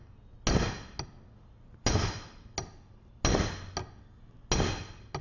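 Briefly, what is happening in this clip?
Hammer blows on a punch set on top of the kingpin in the front axle and spindle of a 1947–54 Chevy/GMC truck, driving out the greased, stubborn kingpin. The blows are sharp and metallic, each ringing briefly.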